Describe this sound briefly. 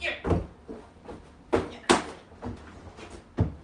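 Thuds, bumps and rustling of a person scrambling over a couch and across the floor behind a desk.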